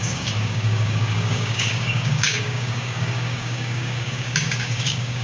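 Grooming tools, a plastic slicker brush and a steel comb, clicking and knocking against the grooming table as they are put down and picked up, a few separate clatters over a steady low hum.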